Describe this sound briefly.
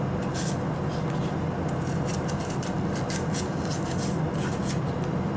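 Small knife scraping the skin off a piece of fresh ginger root in short, irregular strokes, over a steady low hum.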